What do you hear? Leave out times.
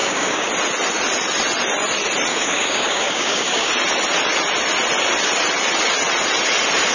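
Band saw cutting lengthwise through an old, weathered timber beam: a loud, steady hiss of the blade in the wood that holds even throughout.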